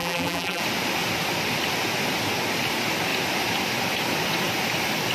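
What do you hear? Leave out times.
Steady rushing of a river flowing over rocks.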